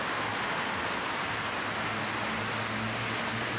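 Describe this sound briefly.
Steady city street traffic.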